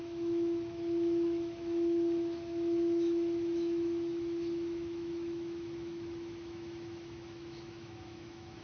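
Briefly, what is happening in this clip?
Singing bowls sung by running a mallet around the rim.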